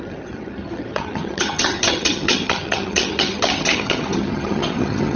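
A quick run of sharp clicks, about five a second, for roughly three seconds starting about half a second in, with one more click near the end: a steel pot knocking against a red plastic mesh strainer as thick blended papaya shake is poured through it.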